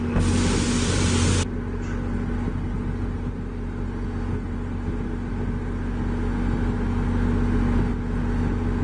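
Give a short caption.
Diesel-hauled commuter train led by an EMD GP40PH-2B locomotive running past a platform, engine humming under the rumble of the train.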